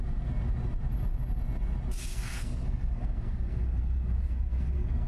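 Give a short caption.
Union Pacific coal train passing at close range.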